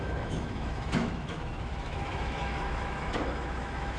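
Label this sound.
backup alarm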